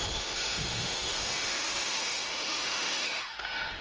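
Corded circular saw crosscutting a 2x6 pine board: the blade chews steadily through the wood over a motor whine. The sound stops about three and a half seconds in as the cut finishes, followed by a few light knocks.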